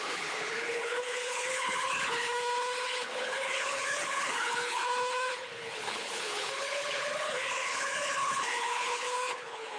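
2011 Formula 1 car's 2.4-litre V8 engine at high revs, accelerating hard: the pitch climbs and drops back at each upshift, about once a second, in two runs of gear changes with a brief dip in between.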